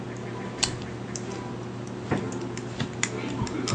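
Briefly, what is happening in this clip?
Stainless steel SOG ParaTool multitool being handled: scattered small metallic clicks and snaps as its folding implements and scissors are swung open and shut.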